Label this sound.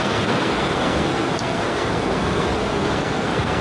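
stream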